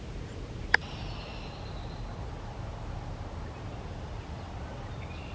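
Steady low outdoor rumble with faint, high, thin bird calls, and one sharp click about half a second in.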